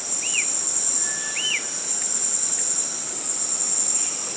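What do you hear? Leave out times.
Steady, high-pitched insect chorus of forest crickets or cicadas.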